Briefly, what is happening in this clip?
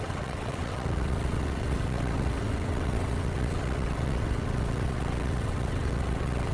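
Small motorcycle engine running steadily while riding along a road, with wind and road noise.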